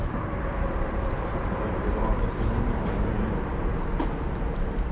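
Steady outdoor rumble, strongest at the very low end: wind buffeting the camera's microphone, with a few faint clicks about two and four seconds in.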